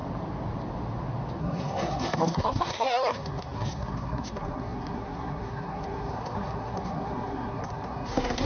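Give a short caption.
Steady low rumble of road traffic.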